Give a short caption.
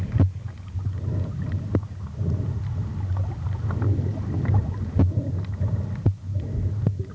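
Muffled underwater rumble from a camera filming below the surface, with water moving against it and irregular knocks and taps from handling.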